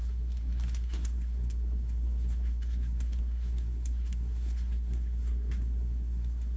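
A steady low hum, with faint scattered clicks and crinkles from a knife cutting through a ham in its plastic wrapping.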